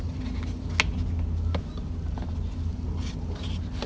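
Light clicks and taps of a smartwatch and its cardboard box being handled and set down, with one sharper click about a second in, over a low steady hum.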